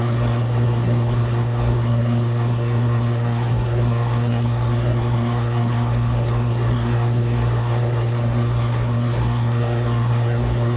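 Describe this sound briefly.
Cessna 182's piston engine and propeller droning steadily in level cruise, heard from inside the cabin.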